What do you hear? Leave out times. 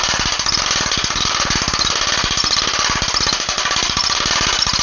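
Hand winch of a Global Truss ST-180 crank stand being cranked steadily.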